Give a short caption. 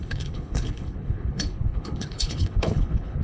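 Metal fishing tackle jangling and clinking as the catch is handled.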